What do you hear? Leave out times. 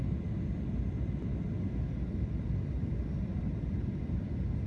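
Steady jet engine and airflow rumble inside the cabin of a Boeing 737 airliner on approach to land.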